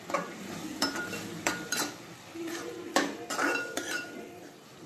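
Long steel spoon stirring a thick halwa mixture in a large aluminium pot, scraping and striking the pot in several sharp, irregular clanks, some with a brief metallic ring.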